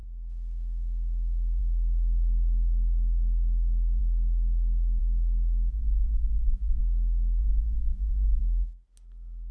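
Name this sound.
subwoofer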